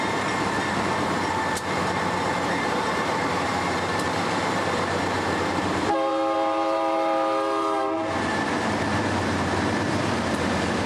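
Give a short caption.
GE Dash 9 diesel locomotives passing under power, a steady engine drone with wheels rolling on the rails.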